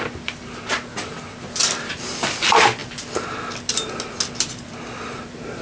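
Handling noise of metal tooling on a metal-topped workbench: scattered light clicks and clinks, with a longer rustle and scrape about halfway through as a steel tape measure is pulled out to measure the shell mill.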